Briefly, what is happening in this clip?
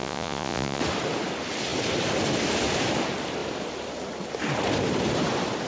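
Ocean surf.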